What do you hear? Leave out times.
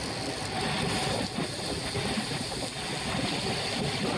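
Wind rushing over a bicycle-mounted camera's microphone with tyre and road noise from riding at race speed.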